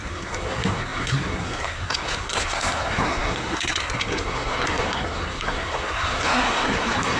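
Steady wash of water along a rocky shoreline, with scattered small clicks and scuffs of handling gear and footsteps on the rocks.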